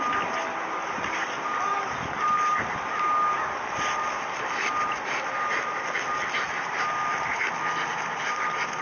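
A Russell terrier digging in loose soil, its front paws scraping and throwing dirt in quick, irregular strokes. A faint high beep repeats in short dashes behind it.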